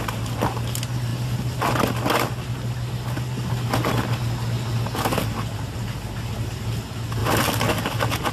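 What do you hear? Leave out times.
Cast net and plastic sheeting crackling and rustling in irregular bursts as fish are picked out of the net by hand.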